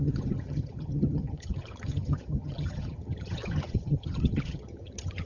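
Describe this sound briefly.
Wind gusting on the microphone as an uneven low rumble that rises and falls, with small waves lapping at the lakeshore as faint splashy ticks.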